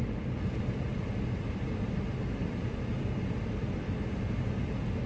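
Steady low rumble of a car's engine and tyres heard from inside the cabin while driving slowly on a snow-covered street.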